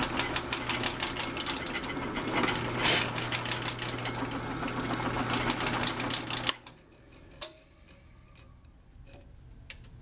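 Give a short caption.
Drill press motor running steadily while its bit drills down into a block, throwing off long curls of swarf.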